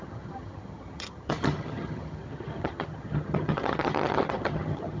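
Aerial firework shells bursting: a single loud bang about one and a half seconds in with a smaller one just after, then a few scattered cracks and a dense run of sharp pops around the four-second mark.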